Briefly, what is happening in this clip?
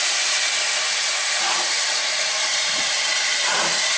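Great Eastern Railway J15 0-6-0 steam locomotive No. 564 starting away with its train: a loud steady hiss of steam.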